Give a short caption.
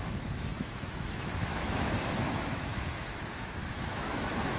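Small sea waves breaking and washing up a sandy beach.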